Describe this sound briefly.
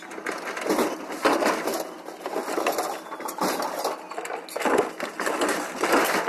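Scrap metal clanking and clattering as pieces are pulled off a trailer and dropped onto the ground, in many irregular bangs and clinks, with a refrigerator tipped over onto the pile.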